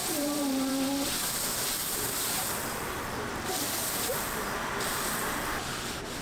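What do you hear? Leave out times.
Cooking utensils scraping and rubbing while toast is made.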